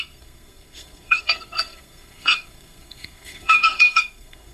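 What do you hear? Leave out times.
Loose steel jaws of an old four-jaw lathe chuck clinking against each other and against the chuck's face as they are handled and set down. The sound comes as a run of short metallic clinks, each ringing briefly, in about six small clusters.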